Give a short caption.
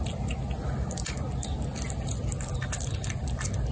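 A tabby cat eating wet food from a plate, with many small wet chewing and smacking clicks over a steady low rumble.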